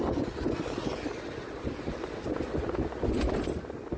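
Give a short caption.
Wind buffeting the microphone over the noise of a moving vehicle, rising in irregular gusts.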